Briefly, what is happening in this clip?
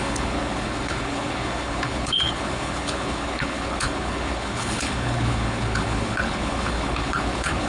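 Irregular light clicks and taps of hands handling the plastic housing of a Milwaukee M12 cordless drill while reassembling it.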